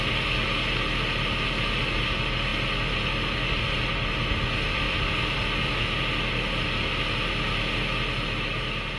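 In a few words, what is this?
truck engine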